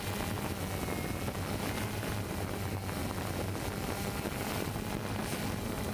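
DJI Phantom 2 quadcopter's motors and propellers running in a steady hover, a constant low hum with a rushing noise over it, as picked up by the camera riding on the drone.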